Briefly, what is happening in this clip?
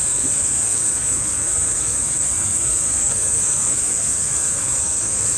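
Steady, unbroken high-pitched drone of cicadas in summer trees, over a low rumble.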